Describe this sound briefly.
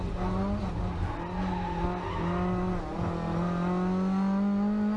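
A Lada 2107 rally car's 1.3-litre four-cylinder engine, heard from inside the cabin, pulling hard and revving up and down again and again as the driver changes gear.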